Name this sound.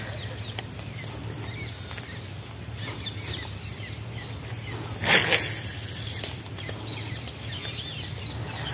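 fishing rod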